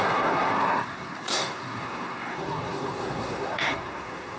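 A steady hiss that cuts off suddenly about half a second in, then two sharp clicks about two seconds apart.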